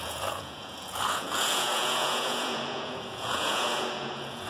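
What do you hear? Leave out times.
Megalodon monster truck's supercharged V8 revving hard, its pitch sweeping up and dropping back again and again as it wheelies and jumps.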